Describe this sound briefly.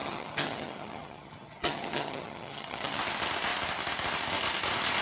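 Fireworks.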